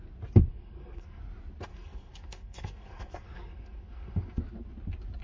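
Low steady rumble of a car cabin with one sharp thump a little under half a second in, then a run of light clicks and rustles, as of a cardboard box and seat being handled.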